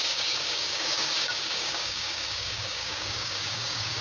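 Managu (African nightshade greens) sizzling in a steel pot over a gas burner, a steady hiss, with the leaves rustling as a wooden spoon turns them over. The hiss drops suddenly near the end.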